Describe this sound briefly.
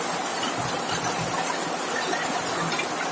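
Heavy rain falling on a corrugated zinc roof: a steady rain hiss with scattered ticks of drops and irregular dull low thuds.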